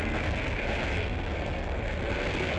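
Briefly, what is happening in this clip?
Freight train cars rolling past close by: a steady, loud noise of steel wheels running on the rails.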